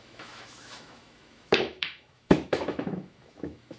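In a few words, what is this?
billiard balls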